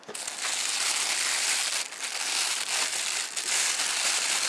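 Clear plastic bag crinkling as hands unwrap a camera body from it, a dense rustle that starts just after the beginning and goes on with small swells and dips.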